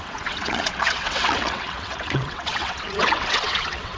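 Water splashing and swirling as a hooked wels catfish thrashes at the surface beside the boat: a run of irregular small splashes over a steady wash of water.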